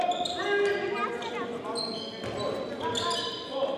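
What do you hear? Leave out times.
Basketball game on a hardwood gym floor: sneakers squeaking repeatedly, the ball bouncing, and players' voices calling out in a large echoing gym.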